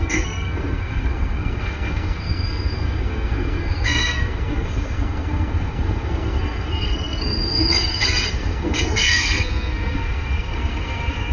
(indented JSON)
{
  "title": "Binckhorst, Laak, The Netherlands - by the train tracks",
  "date": "2012-03-02 16:15:00",
  "description": "recorded with binaural DPA mics and Edirol R-44",
  "latitude": "52.07",
  "longitude": "4.34",
  "timezone": "Europe/Amsterdam"
}